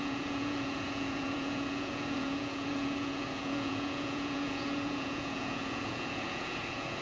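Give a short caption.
Hitachi hydraulic crawler excavator running steadily as it digs soil and swings to load a dump truck, its engine hum holding a few steady tones that come and go as it works.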